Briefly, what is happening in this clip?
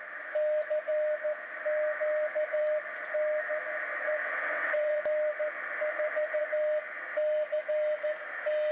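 Morse code from a moon-bounce amateur radio station's speaker: a single steady tone keyed on and off in dots and dashes over steady receiver hiss.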